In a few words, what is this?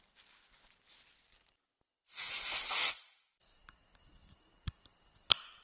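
air blower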